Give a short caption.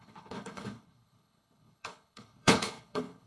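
Plastic clicks and knocks from a toy Miele Novotronic washing machine being handled, its control-panel buttons and knob pressed and turned by hand. There is an irregular run of sharp clicks.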